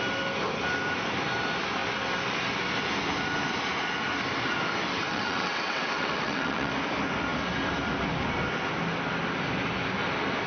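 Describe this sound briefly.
Heavy earthmoving machinery running steadily, mostly Kobelco hydraulic excavators at work.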